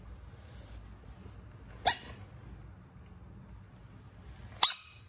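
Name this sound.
frog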